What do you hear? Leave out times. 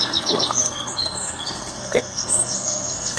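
A small songbird singing.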